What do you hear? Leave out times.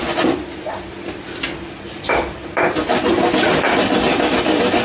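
Something being grated on a metal box grater in repeated rasping strokes, with a pestle grinding spices in a mortar alongside.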